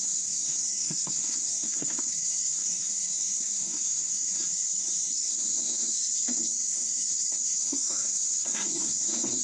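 Steady high-pitched drone of cicadas, with scattered knocks and scrapes as a kayak is shifted about on a 4WD's roof rack; the loudest thump comes near the end.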